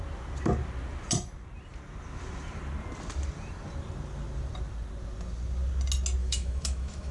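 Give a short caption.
Throwing knives striking a wooden log-round target.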